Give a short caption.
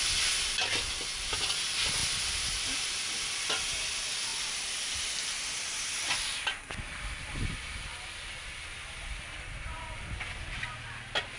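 Stir-frying in an aluminium wok: a metal spatula scrapes and knocks against the pan over food sizzling.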